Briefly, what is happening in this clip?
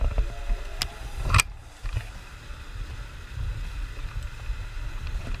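Water gushing from outlets in a barge's hull and splashing into the sea, over a steady low rumble.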